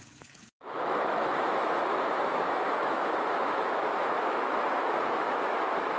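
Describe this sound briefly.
Heavy rain pouring down, a steady loud hiss.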